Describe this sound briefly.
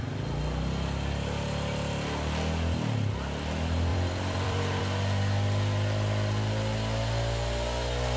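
Honda Supra Fit's single-cylinder four-stroke engine running on the stand with its freshly cleaned carburetor being set.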